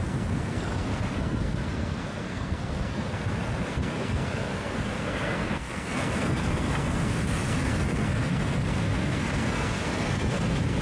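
Small shore-break waves breaking and whitewater washing in, with wind buffeting the microphone. The surf gets louder about six seconds in.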